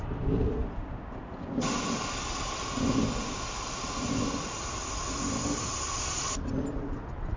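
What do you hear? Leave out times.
Airless paint spray gun hissing as paint is sprayed, in about four bursts as the trigger is pulled and released, with short breaks between.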